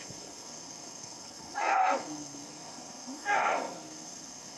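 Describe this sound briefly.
Young black bear bellowing in short calls that drop in pitch.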